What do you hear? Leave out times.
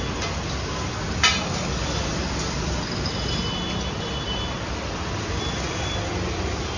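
Steady low rumble of street background noise, in the manner of road traffic.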